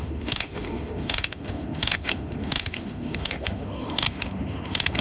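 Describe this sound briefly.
Toy spin-top launcher's red plastic propeller disc clicking as it is fitted and worked onto the blue launcher's tip.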